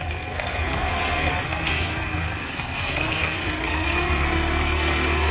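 ATV engine running under way, its pitch climbing in the second half as it accelerates, with a steady rumble and rush of noise around it.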